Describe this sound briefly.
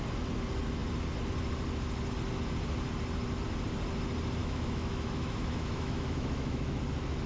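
Helicopter in steady cruise heard inside the cabin: engine and rotor noise, a loud, constant drone with an unchanging hum.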